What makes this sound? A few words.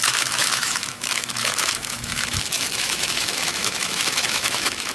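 cement sack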